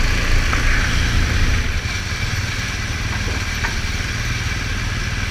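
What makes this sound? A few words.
motorcycle engine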